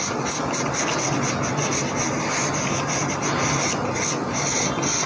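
Charcoal pencil scratching across drawing paper in short, quick strokes, several a second, as eyelashes are flicked in.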